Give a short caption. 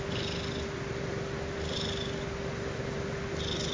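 Ragdoll cat purring steadily.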